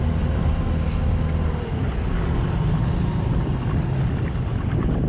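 Petrol outboard motor on a small boat running steadily; its pitch drops slightly about one and a half seconds in, as if eased off. Wind rushes over the microphone.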